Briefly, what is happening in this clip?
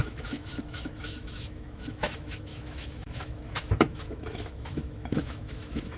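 Cucumber slices and lemon pieces tipped off a plate, dropping and knocking into a Thermomix's steel mixing bowl, with scattered handling clicks over a faint steady hum.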